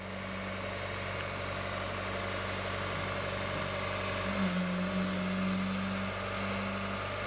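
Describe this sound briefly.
1986 John Deere 410C backhoe loader's diesel engine running steadily while the boom and front loader bucket are worked. The engine note shifts and dips several times.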